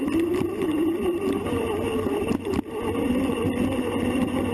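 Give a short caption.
A bike's motor running hard over rough ground, its pitch rising and falling again and again with the throttle, with scattered knocks and rattles from the bumps.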